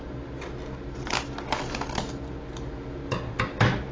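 Scissors snipping the corner off a sachet of dry soup mix, with the packet crinkling: a run of sharp snips and crackles, the loudest near the end.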